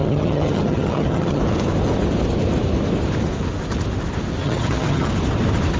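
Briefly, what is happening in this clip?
Wind rushing over the microphone during a fast downhill run on a groomed ski slope, mixed with the steady hiss of edges sliding over packed snow.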